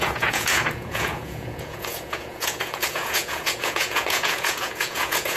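Scissors cutting through a sheet of paper: an uneven run of quick, crisp snips and paper rustle, with one sharper snip about half a second in.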